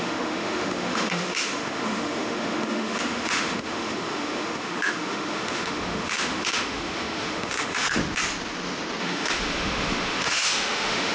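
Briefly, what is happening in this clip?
Hard plastic clicks and taps from a toy crossbow gun being handled and worked, coming irregularly and often in quick pairs or clusters, over a steady hiss.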